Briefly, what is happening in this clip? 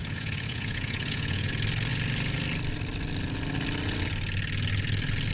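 Cruiser motorcycle engine running while riding, with the rush of wind on the open bike.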